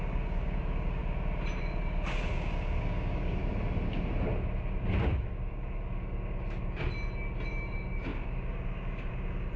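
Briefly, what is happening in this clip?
Kintetsu 8600-series electric train's steady hum, with scattered clicks and two short high beeps.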